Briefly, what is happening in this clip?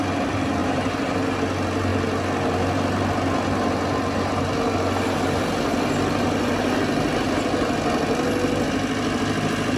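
Diesel engine of heavy earthmoving machinery running steadily.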